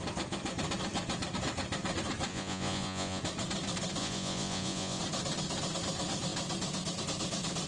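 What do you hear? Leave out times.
Steam traction engine being worked hard, its exhaust beating out of the smokestack in a rapid, steady chuff.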